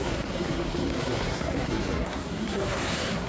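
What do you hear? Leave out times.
Wind buffeting the microphone over the rush of choppy water against a motor boat's hull running through waves, with a few brief splashes.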